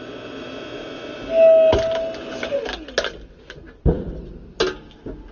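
Electric hydraulic log splitter (Harbor Freight 5-ton) running steadily as its ram drives a green log onto the wedge. Less than one and a half seconds in, the log gives way with a loud squealing crack. After that the motor hum stops and the split pieces knock together several times as they are handled.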